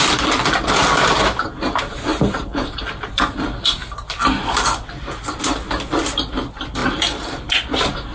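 Someone eating a snack between sentences: irregular small clicks and taps of chewing and lip smacking, with light handling noise.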